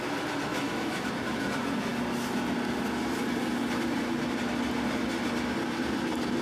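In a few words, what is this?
mechanical hum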